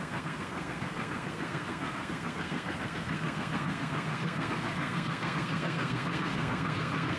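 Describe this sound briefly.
DB class 01.10 three-cylinder steam locomotive 01 1066 passing at the head of a long train.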